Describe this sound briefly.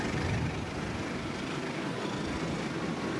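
Passenger train coaches rolling past a station platform: a steady rumble of wheels on the rails.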